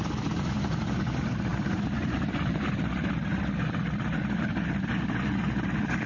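Triple supercharged engines of a 43-foot Scarab powerboat idling steadily during a dockside warm-up, a loud, even, low rumble that does not change.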